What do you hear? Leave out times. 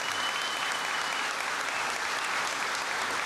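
A large crowd applauding loudly and steadily, a dense clatter of many hands clapping.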